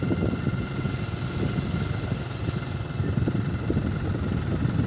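Motorbike engine running steadily under way, with a dense low rumble of wind on the microphone.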